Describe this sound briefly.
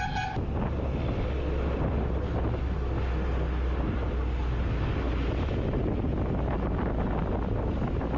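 Wind buffeting the microphone over a loud, steady low rumble.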